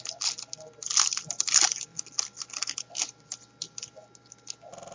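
Foil wrapper of a 2012 Topps Prime football card pack crinkling and tearing as it is opened. The crackling is loudest about a half to one and a half seconds in, then gives way to lighter rustling as the cards are slid out.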